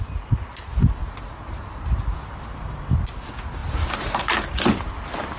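Two plastic buckle clips on a Berghaus Trailhead 65 rucksack snapping shut, one sharp click about half a second in and another about three seconds later. Soft knocks and rustling of the fabric follow as the pack is handled and stood upright near the end.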